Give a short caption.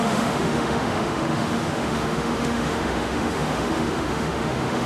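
Steady drone of a powerboat's outboard engines running past, mixed with the rush of its wake and wind on the microphone. For most of it this is the MTI 390X catamaran's twin outboards.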